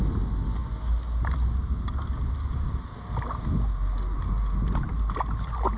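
A hooked peacock bass splashing at the surface beside a kayak, several short splashes, over a steady low rumble of wind on the microphone.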